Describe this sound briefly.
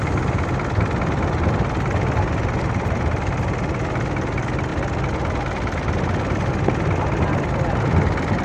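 Fishing boat engine running steadily with a low hum, under wind and water noise as the net is hauled in.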